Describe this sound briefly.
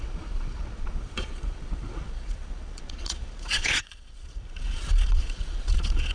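Climbing carabiners and rope hardware clinking and dry dead Washingtonia palm fronds rustling against the climber, over a low wind rumble on the microphone.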